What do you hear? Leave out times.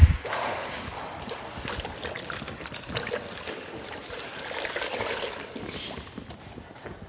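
String mop being dipped and wrung in a metal bucket of water: water sloshing and trickling.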